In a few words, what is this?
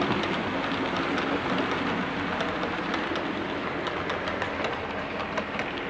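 train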